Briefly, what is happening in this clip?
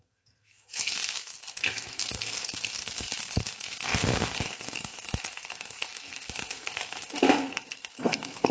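Peanuts, roasted gram and cashews sizzling in hot oil in a kadai, with the crackle and scrape of a spatula stirring them.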